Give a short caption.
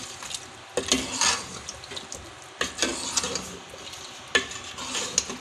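Boiled chickpeas being stirred into chicken masala frying in an aluminium pot.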